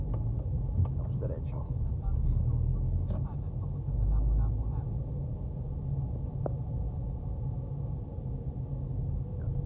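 Low, steady rumble of a car's engine and tyres heard from inside the cabin while it drives slowly. The rumble swells for a moment midway.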